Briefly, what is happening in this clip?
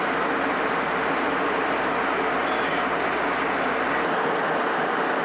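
Steady cabin noise of an Airbus A320 during descent: the rush of air and the hum of its CFM56-5A1 engines, heard from a window seat over the wing.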